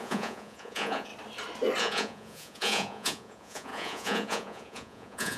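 Sheet-metal housing of a Mr. Heater Big Maxx MHU50 unit heater and its hanging chains being handled and pushed up into place: an irregular string of clunks, rattles and rubbing, the sharpest knock about two and a half seconds in.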